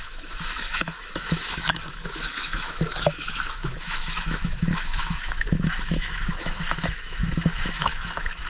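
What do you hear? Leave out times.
Seawater splashing and sloshing at the waterline as a mesh net bag is hauled up through the surface, water pouring from the mesh.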